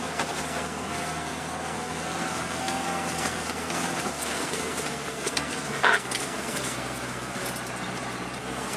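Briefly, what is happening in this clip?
Lada Niva engine running steadily, heard from inside the cabin while driving on a rough dirt road, with a few short knocks and rattles from the body over the bumps.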